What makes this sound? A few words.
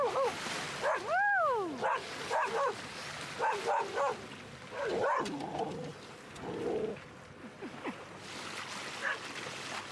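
dog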